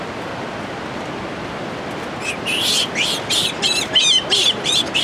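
A steady rushing background noise. About halfway through, a run of short, high-pitched, squeaky animal calls starts, several a second, with a quick warbling run among them.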